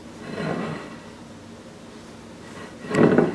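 A plate carrying a galette des rois is pushed and dragged on a tabletop in an attempt to spin it. It makes a soft scrape just under half a second in and a louder, brief scrape a little after two and a half seconds in; the plate does not turn freely.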